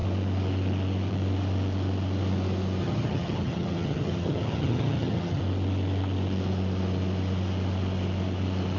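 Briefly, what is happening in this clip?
Light aircraft's engine and propeller droning steadily, heard from inside the cabin: a constant low hum with overtones over a wash of rushing air.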